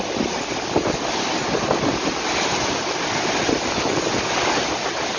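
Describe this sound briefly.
Storm-driven sea surf breaking and washing over a rocky breakwater, a continuous rush of water with several louder surges as waves hit the rocks.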